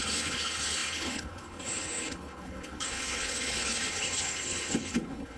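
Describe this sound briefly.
Power drill with a driver bit driving screws through side-skirt mounting brackets into a car's body, running in spurts.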